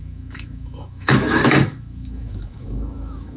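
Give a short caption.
Handling noise from hands arranging items and mesh ribbon in a wicker gift basket: rustling and light knocks.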